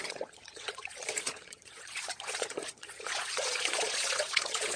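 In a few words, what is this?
water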